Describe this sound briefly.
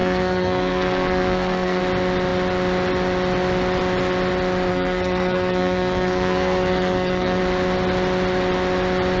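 RCTimer 5010 630KV brushless outrunner motor driving the delta wing's propeller at steady throttle, heard from the onboard camera: an even whine with several overtones that holds one pitch throughout. Under it runs a steady rush of wind.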